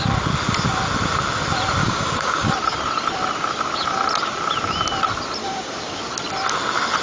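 Pond-side outdoor ambience: a steady chirring of insects or birds, with short calls repeating about twice a second and a whistled bird note about five seconds in. Low wind rumble on the microphone sounds in the first two seconds or so.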